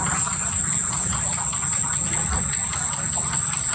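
Forest insects droning: one steady, high-pitched buzz held without a break, over a faint crackling hiss.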